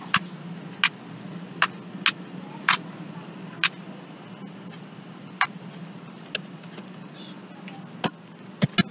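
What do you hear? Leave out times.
Computer mouse and keyboard clicks: about eighteen sharp clicks at uneven spacing, some in quick pairs, over a low steady hum.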